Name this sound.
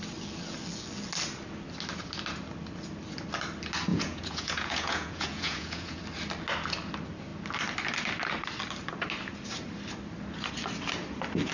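paper wrapper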